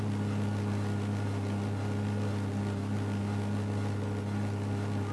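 A steady low hum that never changes in pitch or level, with a fainter higher tone above it.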